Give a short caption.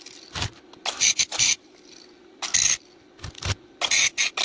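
Irregular short metallic hits and bursts on a welded steel box.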